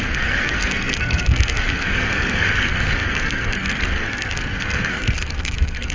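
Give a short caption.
Road bike running fast on asphalt, heard from a handlebar-level action camera: steady tyre hiss and drivetrain noise over a low wind rumble on the microphone.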